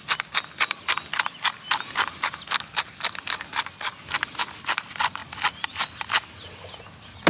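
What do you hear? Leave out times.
Wooden hand pepper mill being twisted over a fish fillet, grinding black pepper. A few separate strokes come first.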